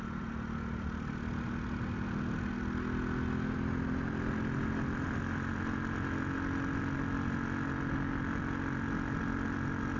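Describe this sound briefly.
RX9 50 cc motorcycle engine running under way, heard from the rider's seat.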